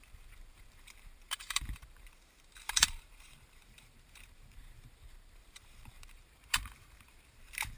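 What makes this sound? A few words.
footsteps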